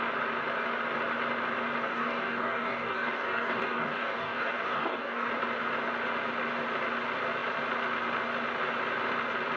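Milling machine running steadily at speed, its spindle motor and drive giving an even hum and whir, with a small click about five seconds in.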